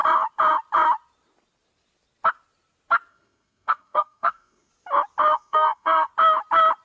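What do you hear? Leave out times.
Turkey calls.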